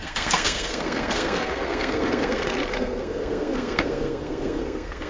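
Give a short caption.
Hospital stretcher's small wheels rolling and rattling over pavement as it is pushed.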